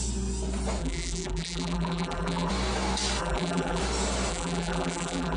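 Small competition robot's electric motors and mechanism whirring over a steady electrical hum, with a few sharp clicks and clatters, the loudest about one and a half seconds in and again about three seconds in.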